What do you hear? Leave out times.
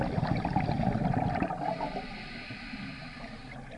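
Scuba diver breathing through a regulator underwater, heard faintly. Long bubbling exhalations alternate with shorter hissing inhalations, about four breaths in slow, regular succession.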